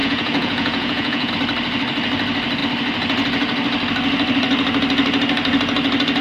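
Batliboi vertical milling machine's end mill cutting along the side of a thick steel workpiece: a steady machining hum with a fast, even chatter from the cutter teeth biting the metal.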